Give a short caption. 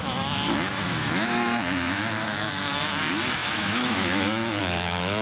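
Several 250 cc motocross bikes running on a dirt track, their engines overlapping and revving up and down continuously as the riders accelerate and shift.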